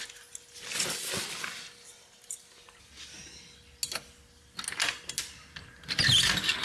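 A series of sharp clicks and rustling, then a loud thump about six seconds in, after which a steady low hum sets in.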